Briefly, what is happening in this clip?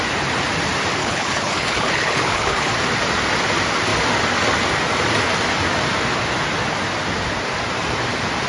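Model train running along an overhead shelf track, its wheels on the metal rails making a steady rushing rumble that swells and eases a little as it moves.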